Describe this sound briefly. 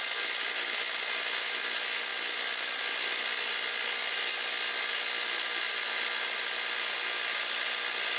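Spark-gap Tesla coil firing: a steady, harsh electric buzz of the spark gap and arcing discharge.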